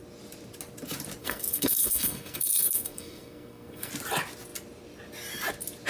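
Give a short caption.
Yorkshire terrier giving a string of short vocal bursts, several of them loud, as it begs for food.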